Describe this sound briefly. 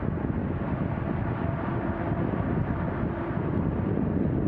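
Steady motorway traffic noise of cars and lorries crossing a concrete viaduct, the tyres and engines blending into one even rush.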